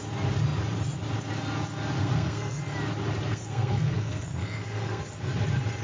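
John Deere 5045D's three-cylinder diesel engine running under load, pulling a Maschio Terminator that is shredding dry sugarcane trash, with the churn of the implement mixed in. It is a loud, steady drone whose low hum swells and eases every second or two.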